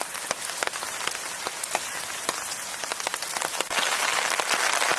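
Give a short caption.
Steady rainfall.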